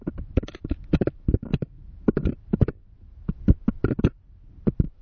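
Homemade GoPro housing knocking and scraping against the rock walls of a deep borehole as it is lowered, an irregular clatter of sharp knocks several times a second.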